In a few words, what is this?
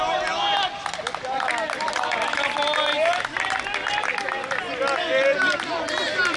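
baseball crowd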